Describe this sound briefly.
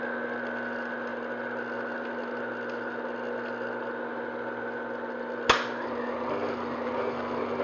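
Electric stand mixer's motor running steadily as its flat beater beats the last of the flour into a thick cake batter in a glass bowl.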